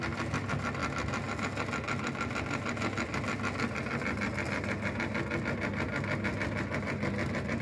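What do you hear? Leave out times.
Belt-driven meat grinder running steadily, its motor, belt pulley and auger giving a continuous mechanical hum with a fast, even rattle.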